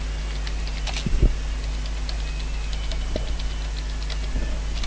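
Computer keyboard keys clicking softly and irregularly as a command is typed, about fifteen keystrokes.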